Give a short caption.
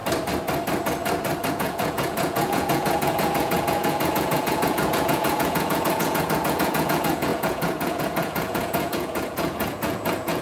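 CNY E960 portable computerized embroidery machine stitching a design: a rapid, even run of needle strokes over the steady hum of its motor.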